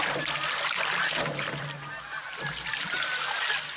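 Canoe paddle splashing and dripping as it is drawn through river water, with a louder splash near the end, while birds call throughout.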